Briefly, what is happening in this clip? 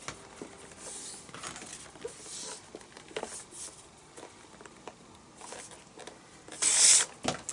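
Blue lace being pulled through the lacing holes of a leather baseball glove's fingertips: short rasping drags and small rustles and ticks.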